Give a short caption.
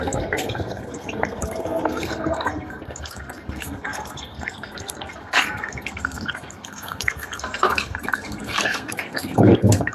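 Egg curry in a thin coconut-milk gravy simmering in a pan, the gravy bubbling with many small pops. Now and then a steel ladle and a wooden spoon scrape and knock in the pan as the eggs are turned.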